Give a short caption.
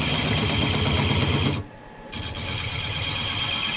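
Hand-held metal-cutting bit turning down a cast iron tool-rest post on a woodturning lathe: a loud grinding cut with a high ringing tone and a fast low chatter from the out-of-round interrupted cut.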